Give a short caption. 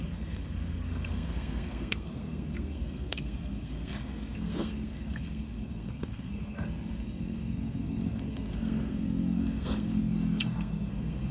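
Night insects in forest: a steady high drone.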